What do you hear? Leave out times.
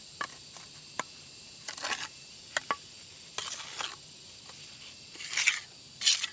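Insects chirping steadily in high tones.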